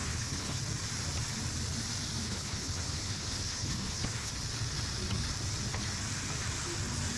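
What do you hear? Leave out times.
Rice and vegetables sizzling steadily on a hot steel flat-top griddle, with a metal spatula scraping and clicking on the plate as the fried rice is stirred. A steady low hum runs underneath.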